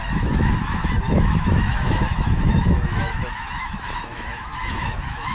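A large flock of snow geese calling overhead: a dense, continuous chorus of overlapping honks and yelps, with a low rumble underneath that swells at the start and again about one and a half to two and a half seconds in.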